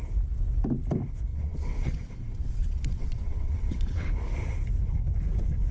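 Wind buffeting the camera's microphone: a heavy, uneven low rumble, with a few light clicks and rustles of rod and gear being handled.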